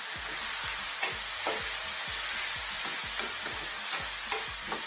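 Wooden spatula stir-frying bean sprouts and pork cracklings in a hot nonstick pan: a steady frying hiss, with a soft knock from each stroke about three times a second.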